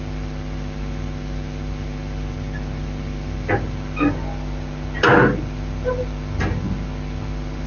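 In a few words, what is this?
electrical hum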